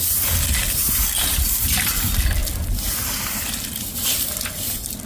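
Short straw hand broom sweeping dusty bare ground: repeated scratchy swishes, about one stroke a second, growing fainter toward the end.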